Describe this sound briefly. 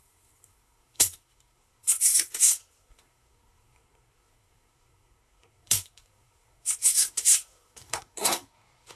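Spring-loaded desoldering pump (solder sucker) being fired and re-cocked while desoldering a line filter from an SMPS power board.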